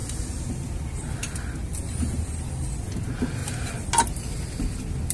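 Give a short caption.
Scattered light clicks and taps as a length of insulated wire is wrapped around a disc-brake caliper to hang it from the suspension, over a steady low background hum.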